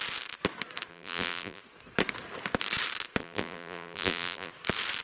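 Fireworks and firecrackers going off: many sharp bangs at irregular intervals, with short bursts of hiss about every one and a half seconds.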